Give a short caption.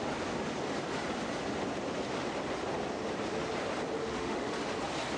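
Freight train cars rolling steadily past at close range, steel wheels running on the rails, with a constant level throughout.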